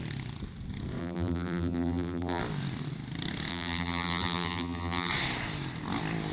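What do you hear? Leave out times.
Motocross dirt bike engines revving up and down as the bikes lap the track, the pitch rising and falling again and again as they accelerate and shift.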